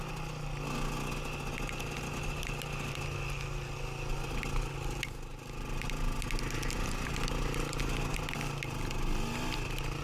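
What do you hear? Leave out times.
KTM dirt bike engine running steadily under throttle on a rough dirt track.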